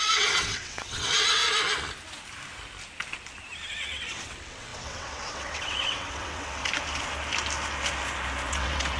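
Horses in a herd whinnying: two loud neighs in quick succession about half a second in, then fainter, higher calls. Hooves knock now and then on the stony ground, and a low rumble grows near the end.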